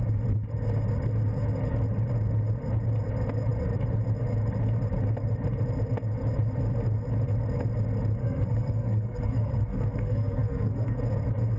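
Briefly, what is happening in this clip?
Steady loud rumble of wind and road noise picked up by a handlebar-mounted GoPro Hero 2 in its housing while cycling, with motor traffic running alongside. A couple of light knocks cut through it.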